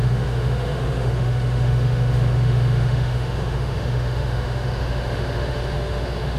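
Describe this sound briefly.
Dredging crane barge's engine and winches running with a steady low drone as the clamshell grab bucket is hoisted.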